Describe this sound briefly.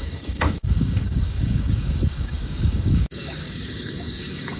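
Outdoor river-swamp ambience: insects drone steadily at a high pitch, with repeated ticking calls, over a low rumble of wind on the microphone.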